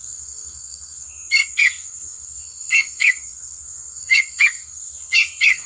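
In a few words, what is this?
bulbul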